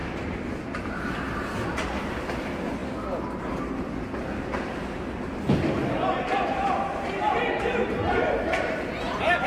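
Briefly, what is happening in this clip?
Ice hockey game in a rink: a steady din broken by several sharp thuds.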